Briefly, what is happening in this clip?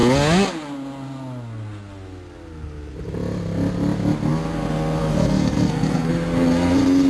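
Two-stroke Honda CR85R dirt bike engine: first holding a steady note.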